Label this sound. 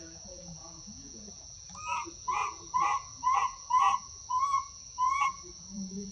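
insects and bird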